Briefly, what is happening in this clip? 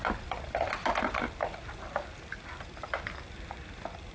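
Cats batting at a plastic circular track-ball toy.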